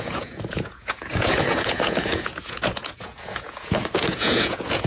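Hands shifting and packing small gift items and plastic-wrapped packages into a cardboard shoebox: irregular rustling and crinkling with light knocks and clicks.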